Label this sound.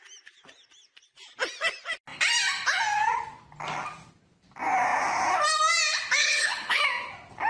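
puppy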